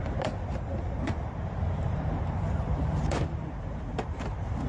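Campfire crackling, with about five sharp, irregular pops over a steady low rumble, and a brief rush of noise near the end.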